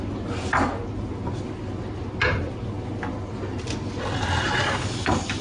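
Ceramic kitchen containers being set down on a hard countertop: two sharp knocks about a second and a half apart, then a short stretch of items sliding on the counter and a lighter knock near the end.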